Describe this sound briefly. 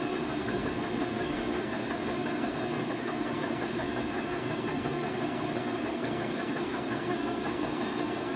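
Metal lathe running steadily under a boring cut, its motor and gear drive giving a constant hum.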